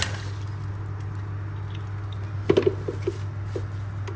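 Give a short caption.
Fresh spinach and coriander leaves being pushed by hand into a plastic Panasonic mixer-grinder jar: scattered knocks and clicks of the jar with rustling leaves.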